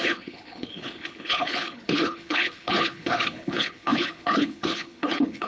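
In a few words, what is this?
stirring pot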